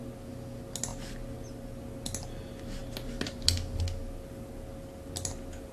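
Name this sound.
computer mouse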